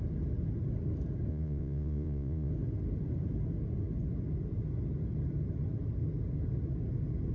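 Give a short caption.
Cabin noise of a Boeing 737-800 on its takeoff roll: a steady, loud low rumble from the CFM56 engines at takeoff power and the wheels rolling down the runway.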